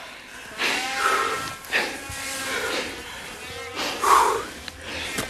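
Snowmobile engines revving with a high, buzzing whine that rises and falls, starting after about half a second of silence and peaking about one and four seconds in.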